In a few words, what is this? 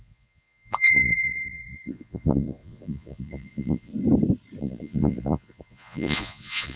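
metal clang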